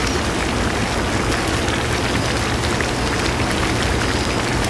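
A pot of jambalaya simmering on the stove: a steady, soft bubbling with faint crackles.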